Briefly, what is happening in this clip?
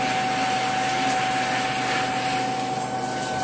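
Handheld shower head spraying water: a steady hiss of running spray, with one steady tone running through it.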